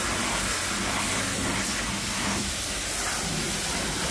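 High-pressure car wash spray wand jetting water hard against the underside and wheel well of a car, knocking off ice and slush: a steady, loud hiss of spray.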